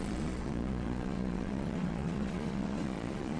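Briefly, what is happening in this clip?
Train noise.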